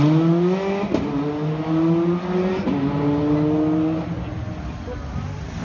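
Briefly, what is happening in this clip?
Modified Ford Mustang Shelby GT500's supercharged V8 accelerating hard, its revs climbing again and again with abrupt breaks between the climbs.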